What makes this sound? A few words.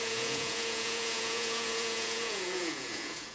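blender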